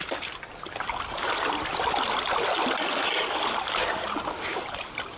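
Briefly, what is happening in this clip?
Creek water splashing and sloshing around people wading and working at a log and brush clog with long-handled tools, over the steady rush of the stream. The splashes come in irregular surges, with an occasional sharp knock.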